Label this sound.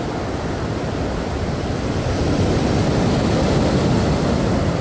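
ocean waves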